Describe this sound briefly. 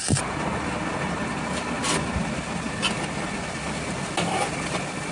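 Steel box-section tracks and magnetic welding squares clinking and scraping on a steel table as they are set in place. There are scattered clanks.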